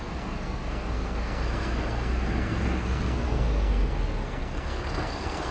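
Ocean surf breaking on a sandy beach: a steady wash of noise with a deep rumble that swells about three to four seconds in.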